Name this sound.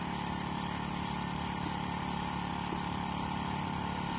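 engine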